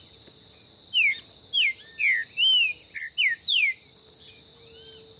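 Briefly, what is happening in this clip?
Green-winged saltators (trinca-ferro) singing five short phrases of loud, clear whistled notes that slide up and down.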